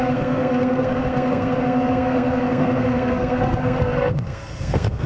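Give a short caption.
Electric jet drive of a DIY jet kayak, its motors spinning the impeller with a steady whine over rushing water.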